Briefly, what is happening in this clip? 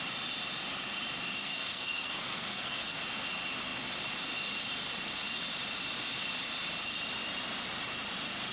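Airbus EC135 T2+ helicopter running on the ground, its twin Turboméca Arrius 2B2 turboshafts giving a steady high whine over the rotor noise.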